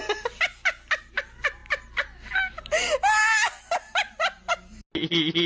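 A person laughing in quick repeated bursts of snickers and giggles, with one longer high-pitched peal about two and a half seconds in. Near the end it breaks off and a steady wavering tone takes over.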